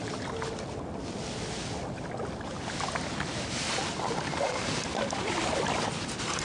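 Shallow lake water lapping and splashing softly at the edge, growing busier over the last few seconds with small splashes and clicks, and one sharp click about four and a half seconds in.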